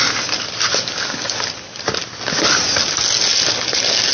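Gift packaging rustling and crinkling as a small cardboard jewellery box is handled and pulled out from among wrapping, with light knocks of the box. There is a short lull about two seconds in, then the rustling picks up again.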